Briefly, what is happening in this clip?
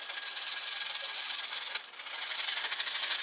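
Crumpled ball of aluminium foil rubbed back and forth over a chrome-plated bicycle mudguard.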